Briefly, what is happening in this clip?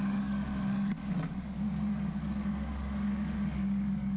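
Kubota B2601 compact tractor's three-cylinder diesel engine running steadily while the front loader works a stump bucket into the ground.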